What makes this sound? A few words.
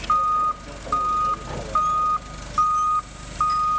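reversing alarm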